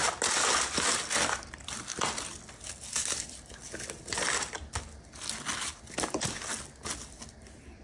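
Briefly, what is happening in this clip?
Snack chips, including ridged potato chips, crushed and crumbled by hand in a foil pan.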